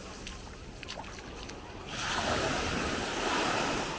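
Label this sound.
waves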